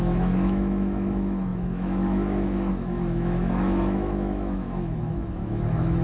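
Polaris RZR 900 side-by-side's engine running under throttle, its pitch holding steady and then dipping and coming back up a few times as the throttle eases and reopens. Wind rumble on the microphone underneath.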